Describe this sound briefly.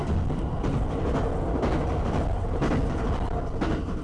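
A new-model electric limited express train running at speed, heard from inside the passenger car: a steady low rumble with the wheels clicking repeatedly over rail joints.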